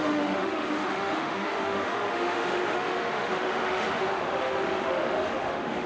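Racing stock trucks' engines at full throttle on a dirt oval: a loud, steady drone of several trucks running close together.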